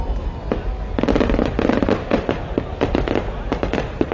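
Aerial fireworks: the many small bursts of a shell popping in the sky. There is one sharp pop, then about three seconds of quick, irregular sharp reports.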